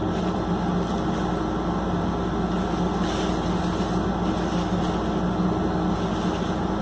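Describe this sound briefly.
Tissue paper rustling and crinkling softly now and then as it is unwrapped by hand, over a steady low machine hum and hiss.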